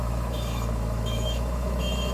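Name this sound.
backhoe loader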